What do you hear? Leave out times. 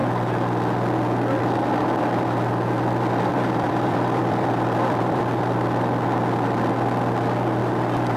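Light single-engine propeller aircraft's piston engine and propeller droning steadily, heard from inside the cockpit.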